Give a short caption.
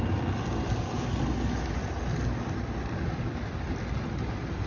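Mantua/Tyco HO-scale Union Pacific GP-20 model locomotive running past, its eight-wheel-drive motor whirring and wheels rolling on the track.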